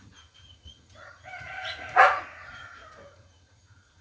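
A single drawn-out animal call of about two seconds. It starts about a second in, peaks sharply just past the middle and then trails off.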